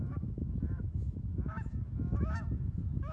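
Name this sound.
goose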